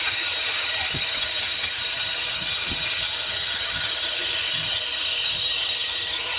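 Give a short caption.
Electric drill running steadily, turning a cast-iron hand grain mill that is grinding corn kernels: a constant motor whine with irregular low knocking and crunching from the mill.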